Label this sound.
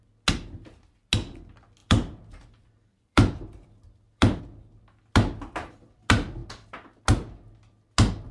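saw and hatchet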